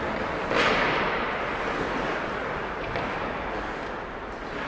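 Ice rink game noise: a sharp crack about a second in, followed by a swell of hissing noise that fades over about a second, and a smaller knock about three seconds in, over a steady hiss of rink ambience.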